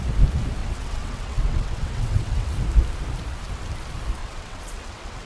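Steady rainfall hissing, with a low rumble of distant thunder that swells shortly after the start and fades out near the end.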